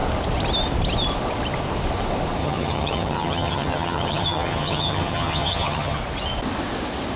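Birds chirping with many short high notes and little trills, thinning out near the end, over a low rumble of wind on the microphone.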